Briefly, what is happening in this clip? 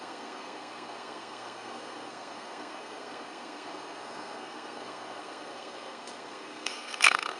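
Steady low background hum.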